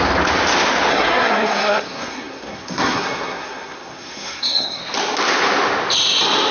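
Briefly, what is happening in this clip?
Squash rally: the ball cracking off the rackets and thudding against the court walls in quick irregular hits, with shoes squeaking on the wooden court floor.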